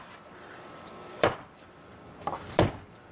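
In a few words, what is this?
bottle knocking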